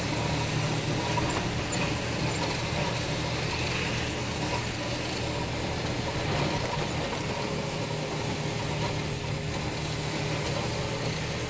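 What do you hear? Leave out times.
Mercedes-Benz Unimog's diesel engine running steadily while under way, heard from inside the cab.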